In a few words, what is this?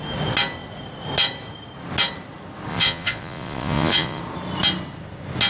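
hammer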